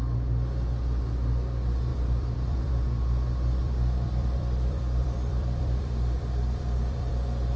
all the mornings of the ... - may 13 2013 mon